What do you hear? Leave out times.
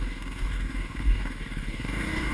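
KTM dirt bike engine running at trail speed, the revs rising and falling.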